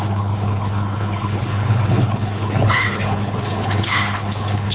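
Electric meat grinder running steadily with a low motor hum as pork is minced, with a few light knocks partway through.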